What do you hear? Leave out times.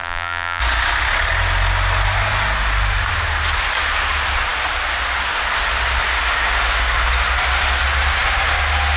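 Slow cars driving past on a narrow town street.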